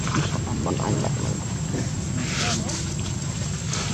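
Outdoor background with a steady low hum, faint voice-like sounds in the first second and a few short animal calls, with a brief noisy burst about two and a half seconds in.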